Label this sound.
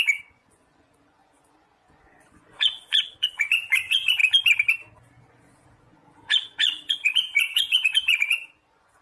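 bulbul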